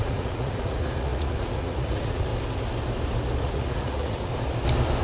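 Steady low hum and hiss of grow-room ventilation, with a few faint clicks from the plants being handled.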